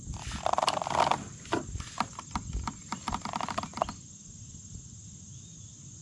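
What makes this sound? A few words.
animal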